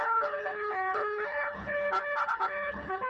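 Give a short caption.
Basuri telolet horn on a tour bus playing tunes.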